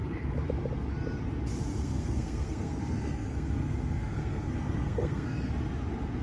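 Sydney Trains chopper-controlled C set double-deck electric train standing at a platform, its onboard equipment giving a steady low rumble and hum.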